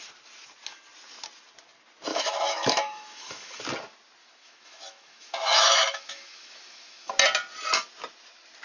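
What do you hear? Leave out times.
Power inverter being taken apart by hand: its aluminium case and circuit board scraping and knocking against a wooden workbench in irregular bursts.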